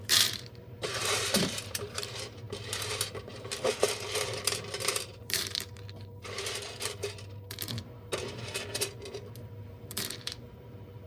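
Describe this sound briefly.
Dried chickpeas and pinto beans clattering into a plastic colander as they are dropped and poured in by the handful.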